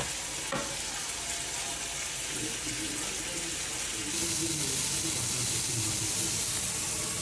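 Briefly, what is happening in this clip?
Vegetables frying in a pan: a steady sizzle with stirring, broken by cuts.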